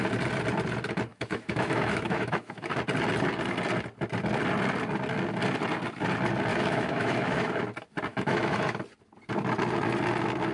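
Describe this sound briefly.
Walk-behind lawnmower's small petrol engine running steadily, with several brief breaks.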